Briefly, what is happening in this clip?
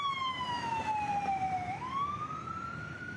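Ambulance siren wailing.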